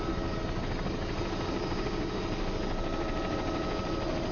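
Helicopter cabin noise: a steady drone of rotor and engine, with a few steady whining tones over it.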